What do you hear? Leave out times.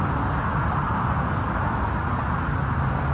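A 2018 Subaru Outback driving slowly down a gravel track: a steady low rumble of its boxer engine and tyres.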